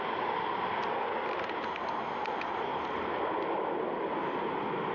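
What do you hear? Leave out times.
Airbus A330-200 airliner's jet engines at takeoff thrust, a loud steady rush as the aircraft lifts off and climbs away.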